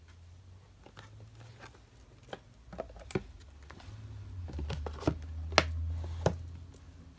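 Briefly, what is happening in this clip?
Hands handling a paperback book and a card box on a wooden tabletop: scattered light taps and knocks.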